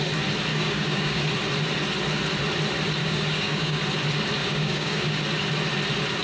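Steady low machine hum, holding even throughout with no splashes or knocks.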